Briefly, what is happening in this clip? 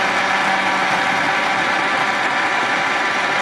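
Countertop blender running steadily at full speed, blending lemon, mint leaves, sugar and water into a smoothie in its plastic jar: a motor whine over the churn of the liquid.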